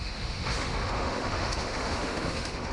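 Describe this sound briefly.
Wind rushing over an action camera's microphone while a downhill mountain bike rolls fast over a gravelly dirt trail, a steady rumble of tyre and wind noise with a few knocks from the bike.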